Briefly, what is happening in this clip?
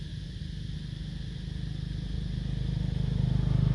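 Steady outdoor background of low hum and high hiss.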